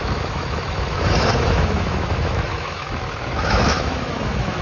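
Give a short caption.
Compound-turbocharged 5.9 L Cummins common-rail turbodiesel idling just after start-up.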